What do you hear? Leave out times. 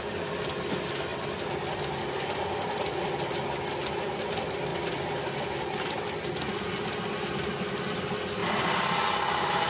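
A band saw running as it cuts through a thick mango-wood block, with a couple of sharp ticks.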